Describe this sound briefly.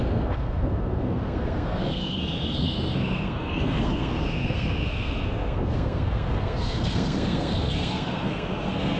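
Onboard sound of an indoor rental go-kart at racing speed: a steady rush of wind and kart noise, with a higher hiss or squeal swelling and fading several times through the lap.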